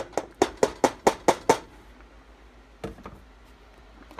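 About nine quick sharp knocks in under two seconds, then two more single knocks, as an upturned plastic bowl is rapped to shake grated carrot out into a steel soup pot.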